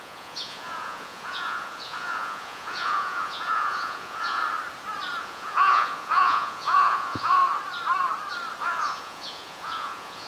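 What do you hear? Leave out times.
Birds calling outdoors: many short, harsh calls in quick overlapping runs, with a few higher chirps scattered among them.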